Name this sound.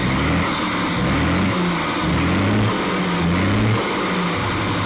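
truck engine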